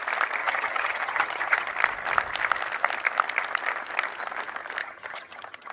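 Crowd applauding, with many single claps standing out, dying away near the end.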